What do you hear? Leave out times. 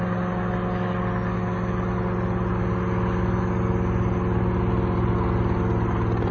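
Small single-seat helicopter flying overhead.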